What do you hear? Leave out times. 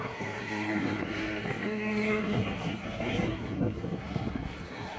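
Engine and propeller of a 120-inch Extreme Flight Bushmaster radio-controlled 3D model airplane in flight. Its pitch steps and glides up and down several times as the throttle changes and the plane passes.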